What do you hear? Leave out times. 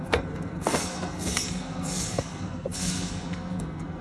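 Sharp plastic clicks and rustling as gloved hands handle a Renault Trafic rear door lock and its metal linkage rods, over a steady low hum.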